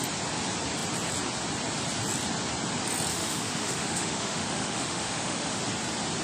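Steady rushing of water churning below a dam spillway.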